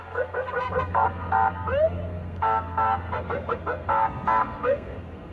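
Vehicle horns honking in short blasts, mixed with many quick rising siren chirps, over a low engine hum.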